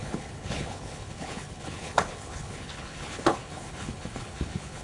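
Plastic-gloved hands squeezing and mixing a wet fish-cake mixture with noodles in a stainless steel tray: soft, quiet squishing, with three sharp clicks along the way.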